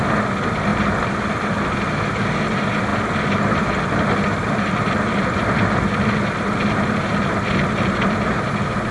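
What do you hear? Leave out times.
Royal Enfield motorcycle engine running at a steady cruise, low and even, mixed with wind and road noise.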